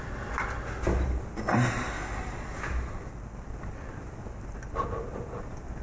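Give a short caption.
A person eating from a plastic food tray with a metal fork.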